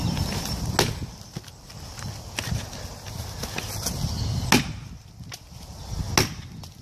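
Hatchet chopping into wood on a log, splitting kindling: four sharp chops spread over several seconds, the later two loudest.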